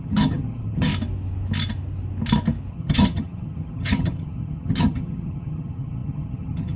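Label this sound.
wrench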